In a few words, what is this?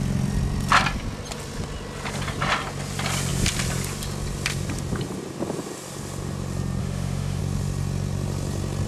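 forwarder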